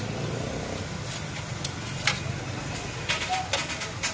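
A long knife and metal spatula clicking and scraping as chicken is shaved off a vertical shawarma spit. There are a few sharp, irregular clicks over a steady low rumble of street traffic.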